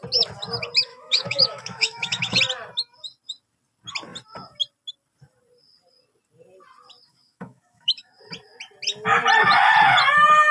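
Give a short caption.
Newly hatched chicks peeping with many short, high cheeps.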